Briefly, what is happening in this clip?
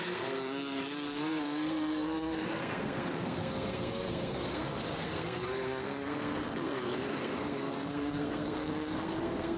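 Several mopeds' small two-stroke engines racing, whining with a pitch that keeps rising and falling as they rev, often two engines heard at once.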